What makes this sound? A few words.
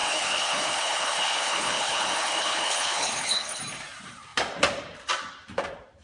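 power tool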